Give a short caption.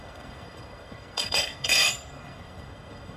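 Kitchenware clinking.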